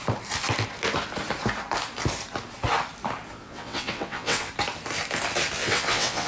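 Mailing envelope being opened by hand: rustling and crinkling of the packaging, with irregular sharp clicks and crackles as it is pulled and torn open carefully so it can be reused.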